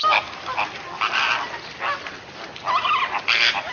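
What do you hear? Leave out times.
Frogs croaking.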